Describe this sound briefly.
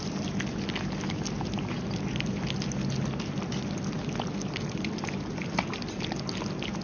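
Several cats eating chunks of wet cat food in gravy from plastic tubs: many small, irregular wet chewing, smacking and lapping clicks over a steady low background hum.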